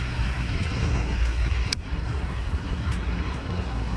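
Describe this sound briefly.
Steady low outdoor rumble with no voice.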